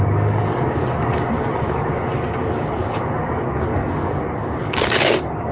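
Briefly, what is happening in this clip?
Dry woven pandanus leaf strips rustling and crackling as they are handled and pulled apart.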